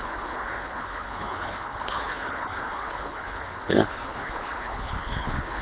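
Steady, even background hiss outdoors, with a short spoken "yeah" about three and a half seconds in and low knocks from the phone being handled near the end.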